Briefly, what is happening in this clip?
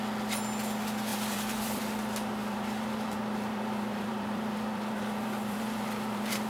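A steady background hum, with faint, scattered rustles, scrapes and clicks from hands wiping around an engine's oil filter housing with a cloth rag.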